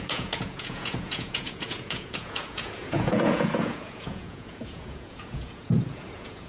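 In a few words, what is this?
scrubbing brush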